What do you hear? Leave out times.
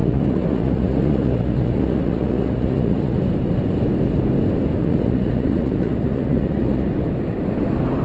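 Steady, loud wind buffeting on a GoPro Hero 2 helmet camera's microphone while riding a road bike.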